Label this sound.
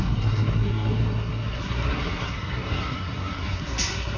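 scrap metal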